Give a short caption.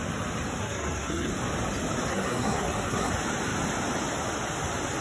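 Steady rushing noise of ocean surf and wind, with no distinct events.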